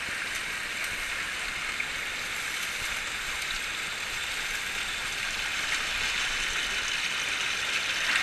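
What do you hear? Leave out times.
Shallow rocky stream rushing and burbling steadily over rocks.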